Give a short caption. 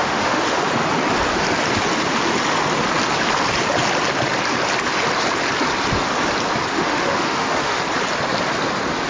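Rushing river water.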